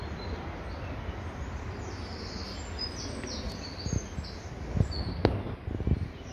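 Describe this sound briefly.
Small songbirds chirping in the trees, in short calls scattered through the clip, over a steady low rumble.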